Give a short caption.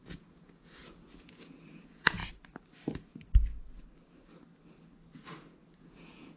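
Smartphones and a phone case being handled.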